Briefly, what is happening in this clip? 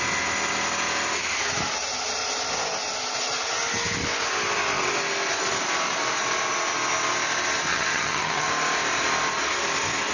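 Handheld angle buffer running steadily, its buffing wheel pressed against an aluminum truck rim: a continuous motor whine, wavering slightly in pitch, over the hiss of the pad rubbing the metal.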